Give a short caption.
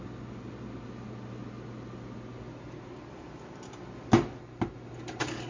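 Dr.coffee F11 coffee machine giving off a steady low hum.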